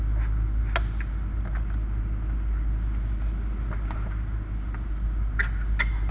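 Steady low mechanical hum in a farrowing pen, with a few short squeaks from newborn piglets, two close together near the end.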